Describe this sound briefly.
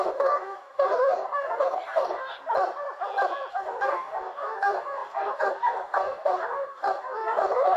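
A pack of bear hounds baying and barking together, many voices overlapping without a break: hounds bayed up at a treed bear.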